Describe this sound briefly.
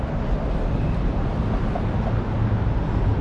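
Steady outdoor street noise of traffic, with a strong low rumble.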